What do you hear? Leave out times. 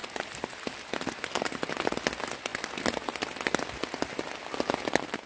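Rain pattering on tent fabric.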